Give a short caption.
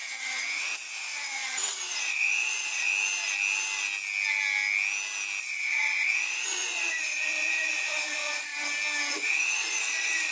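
Handheld rotary tool with a sanding drum grinding and polishing a forged steel rebar slingshot fork; its high motor whine dips in pitch and recovers again and again as the drum is pressed onto the metal.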